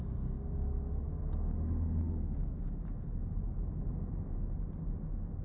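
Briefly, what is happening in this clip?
Car cabin noise while driving: a steady low rumble of engine and tyres on a wet road.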